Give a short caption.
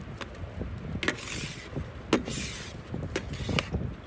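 Metal utensil scraping and tapping the bottom of a steel paella pan while stirring rice, in repeated strokes with sharp clicks throughout. A wood fire crackles under the pan.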